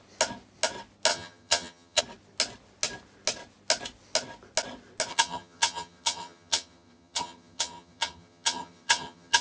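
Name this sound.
hand scraper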